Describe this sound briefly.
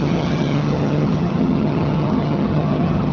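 Mercedes-Benz Conecto G articulated bus's rear-mounted OM457LA turbo-diesel engine and running gear heard from inside the passenger cabin while under way.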